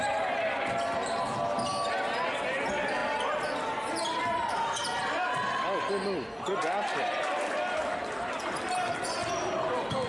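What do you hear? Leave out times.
Echoing sound of a basketball game in a gymnasium: players and spectators calling out over one another, with a basketball dribbled on the hardwood floor.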